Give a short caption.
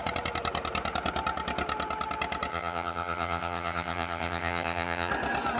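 Eicher 364 tractor's diesel engine running steadily under load, pulling a loaded trolley over soft ploughed ground.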